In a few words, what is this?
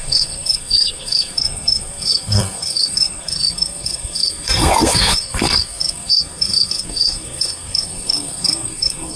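insects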